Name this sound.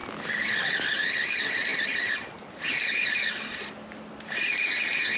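fishing reel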